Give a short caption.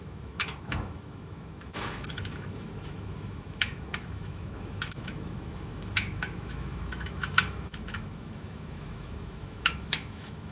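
Sharp metal clicks and clinks, about a dozen, irregularly spaced, of a socket and wrench being fitted to and worked on the nuts of an air-cooled VW Beetle engine's oil strainer cover, tightened to 7 N·m.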